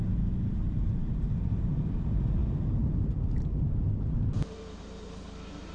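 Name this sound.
engine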